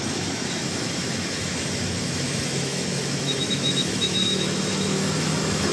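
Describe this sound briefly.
Street traffic on a wet road: a steady hiss of vehicles and tyres.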